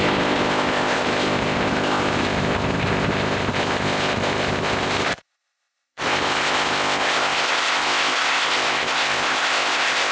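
Loud, steady drone of a B-17G's four Wright R-1820 Cyclone radial engines mixed with the rush of the slipstream, heard from inside the bomber in flight. It cuts out briefly about five seconds in and again just before the end.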